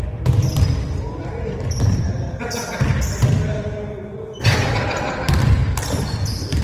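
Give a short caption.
Basketball bouncing on a hardwood gym floor, a string of irregular thuds echoing around the large hall as the ball is dribbled up the court.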